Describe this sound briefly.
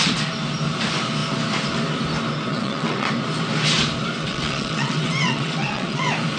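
Jack Russell Terrier puppy whimpering in many short, high squeaks that rise or fall, over a steady low hum.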